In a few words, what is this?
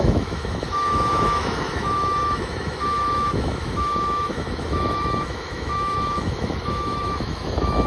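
backup alarm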